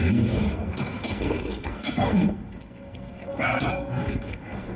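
Cutlery clinking against bowls and dishes at a dining table: several separate, sharp clinks a second or so apart.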